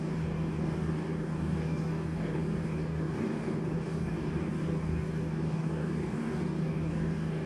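Twin-turbo 427 cubic-inch small-block Chevy V8 idling steadily between dyno pulls.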